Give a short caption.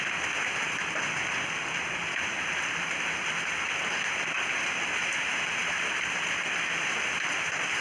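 Heavy rain mixed with hail pelting down on paving, a loud steady hiss dotted with small impact ticks.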